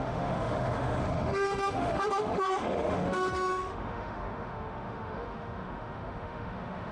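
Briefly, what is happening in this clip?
Lorries running past on a road, their engines and tyres making a steady noise.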